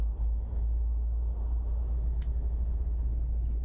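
Semi truck's engine and road noise inside the cab while driving: a steady, loud low drone, with one brief sharp click about two and a half seconds in.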